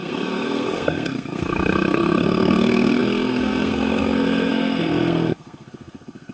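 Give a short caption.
Small motorcycle engine under way.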